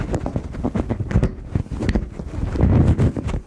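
Handling noise from a clip-on lapel microphone being repositioned on a shirt: close, loud rustling with many small knocks and thumps as fingers rub and tap the mic and its cable.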